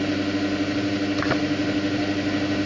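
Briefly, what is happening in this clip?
Steady hum and hiss of a wall-mounted electric fan running.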